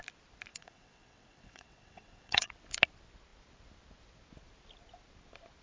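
Underwater sound picked up by a submerged camera: a steady low hiss with sharp clicks, a few about half a second in and two more around two and a half seconds in.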